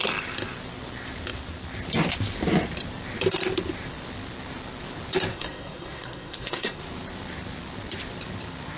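Construction-paper strips rustling and sliding on a tabletop as they are pushed even, and a steel ruler clicking and clinking as it is handled and laid across them. The sounds come as separate short rustles and sharp clicks, the sharpest about five seconds in.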